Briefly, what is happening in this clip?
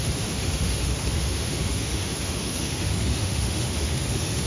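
Steady rain falling through a thunderstorm, with thunder rumbling in several long low rolls.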